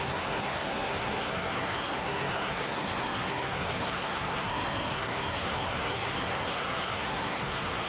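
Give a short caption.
Steady rumble of city street traffic and a truck.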